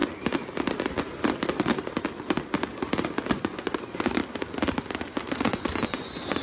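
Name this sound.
fireworks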